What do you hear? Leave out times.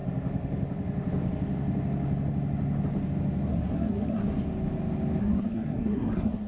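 Mercedes-Benz Citaro O530 city bus's OM906hLA six-cylinder diesel engine running under way, heard from inside the bus.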